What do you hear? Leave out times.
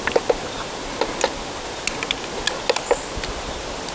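Plastic buttons on a trail camera's keypad being pressed to page through photos: a dozen or so short, quiet clicks at an uneven pace, sometimes two in quick succession.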